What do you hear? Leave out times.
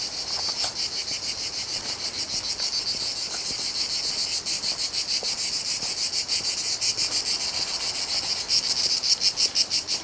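Insects singing in the trees.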